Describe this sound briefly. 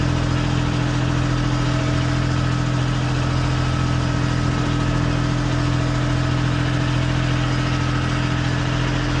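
A tour boat's engine running steadily under way.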